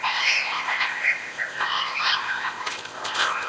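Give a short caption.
Swan honking.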